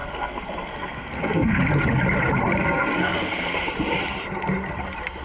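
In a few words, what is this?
scuba bubbles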